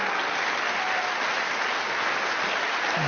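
Audience applauding, the clapping dying down slightly toward the end.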